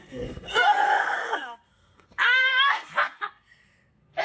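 A woman's voice shrieking and crying out, with laughter: a long wavering cry about a second in, then a higher, sharper shriek about two and a half seconds in.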